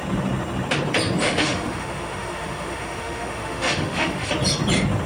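SANY crawler crane's diesel engine running steadily as the crane creeps on its steel tracks on a lowbed trailer deck, with metallic clanks and squeaks from the tracks about a second in and again near the end.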